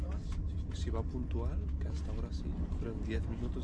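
Steady low rumble of a moving TGV high-speed train heard from inside the passenger carriage, with voices talking intermittently over it.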